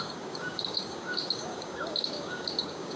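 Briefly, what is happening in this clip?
Rainforest ambience.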